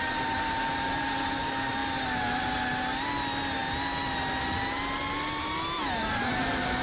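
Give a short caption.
FPV quadcopter's brushless motors and propellers buzzing loudly, heard from the drone itself.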